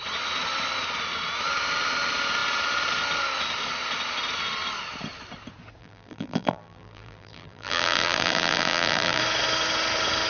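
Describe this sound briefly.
Cordless drill spinning a small wire wheel brush against a car coolant pipe stub, scrubbing off calcium deposits: a steady motor whine with scraping.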